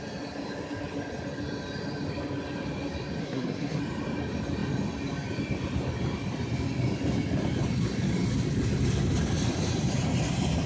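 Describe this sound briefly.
Freight train of tank cars rolling past.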